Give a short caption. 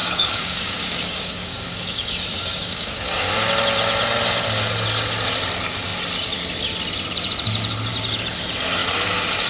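Rural village ambience: sparrows chirping and twittering continuously over a low, intermittent engine hum.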